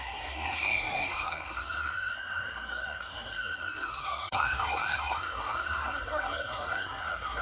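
Police vehicle siren: a slow wail that falls and then rises. After a sudden break about four and a half seconds in, it switches to a fast yelp of about three sweeps a second.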